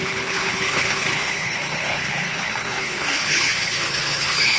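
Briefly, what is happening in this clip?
Huina radio-controlled toy excavator's small electric motors whining in short runs that start and stop, some gliding up or down in pitch, as the arm and bucket move.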